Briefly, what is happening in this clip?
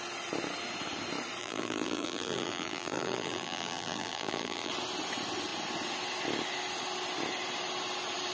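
Kenwood electric hand mixer running steadily, its twin beaters whisking cake batter in a plastic bowl, with a few knocks of the beaters along the way.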